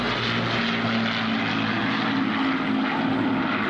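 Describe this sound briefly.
Avro Lancaster bomber and two escorting fighters passing in formation, their Rolls-Royce Merlin piston engines making a loud, steady drone with several engine notes sounding together.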